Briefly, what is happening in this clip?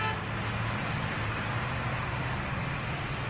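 Distant diesel-hauled passenger train running past with a steady low rumble.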